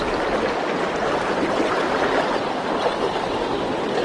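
Steady rush of river water flowing fast through a shallow, choppy riffle.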